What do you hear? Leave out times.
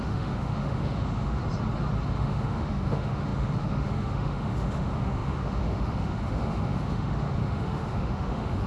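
Steady running noise heard inside the passenger cabin of an E2 series Shinkansen train in motion, mostly a low rumble.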